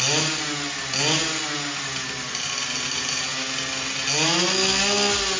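Yamaha 125ZR two-stroke single-cylinder engine, fitted with aftermarket parts, being revved by hand on the stand. It gives three quick throttle blips about a second apart, settles to a steady idle, then takes one longer rev that rises and falls near the end.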